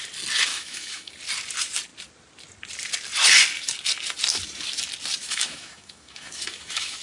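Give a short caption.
Handling noise: gloved hands rubbing and shifting on a Taurus TX22 pistol in irregular spells of rustling.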